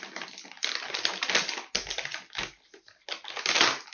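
A plastic snack bag being crinkled and torn open by hand, in a run of crackling rustles with louder tearing bursts near the start and again near the end.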